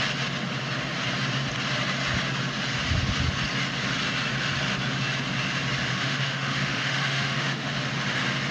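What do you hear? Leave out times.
A long double-stack intermodal freight train rolling past, its container cars making a steady rumble and rush of wheels on rails.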